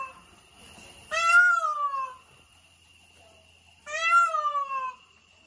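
Indian peafowl calling: the tail of one call right at the start, then two loud calls about three seconds apart, each about a second long, rising briefly and then sliding down in pitch.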